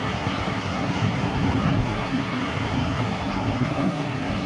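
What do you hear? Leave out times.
A vehicle drives past.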